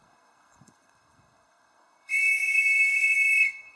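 A hand-blown whistle gives one steady, shrill blast of about a second and a half, two close notes sounding together, marking the end of a minute's silence.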